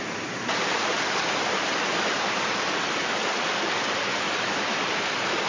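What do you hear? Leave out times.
Steady rushing of a mountain river.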